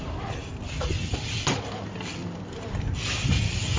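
Mountain bike tyres rolling on a concrete skatepark with a rough low rumble, and a sharp clack about one and a half seconds in.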